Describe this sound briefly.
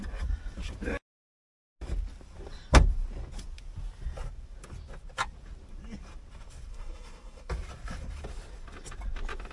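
Wiring being handled and fed behind a vehicle dashboard: cables and plastic trim rubbing.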